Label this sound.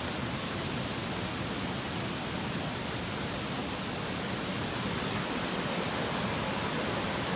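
waterfall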